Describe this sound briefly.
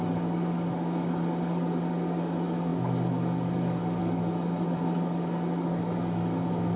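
Hot-air rework station blowing steadily.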